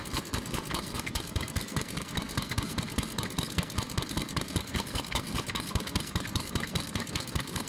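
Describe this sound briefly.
Shikoku Karui Type M 3 hp single-cylinder stationary oil engine running steadily.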